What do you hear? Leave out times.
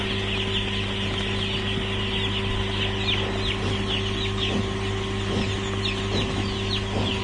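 A flock of hundreds of three-day-old chicks peeping without pause: a dense chorus of short, high, falling cheeps. A steady low hum runs underneath.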